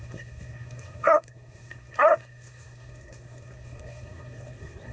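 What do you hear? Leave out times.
Beagle barking in short, sharp calls, singly and in pairs.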